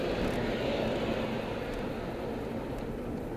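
Steady road and engine noise inside a moving car's cabin, a low rumble that gets a little quieter in the second half.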